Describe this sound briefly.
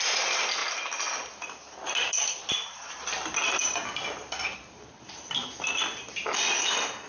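Wooden yut sticks tossed onto a wooden floor, clattering and bouncing, several throws in a row.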